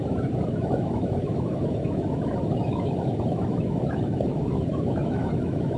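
Steady rushing of a river flowing over rocks, with a couple of faint clicks near the end.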